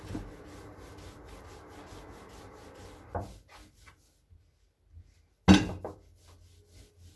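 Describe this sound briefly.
Wooden rolling pin rolling and rubbing over a crustless slice of white bread on a hard countertop, flattening it thin.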